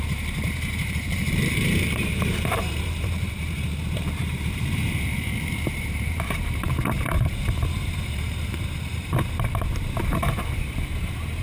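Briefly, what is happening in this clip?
Motorcycle engine running steadily at low revs, heard through a camera mounted on the bike, with wind on the microphone.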